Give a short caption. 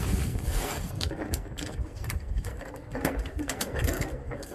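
Plastic produce bags rustling and items knocking and clicking as groceries are shifted around inside a plastic cooler, including a clear plastic egg tray being lifted and handled. Scattered short clicks and knocks over a low steady rumble.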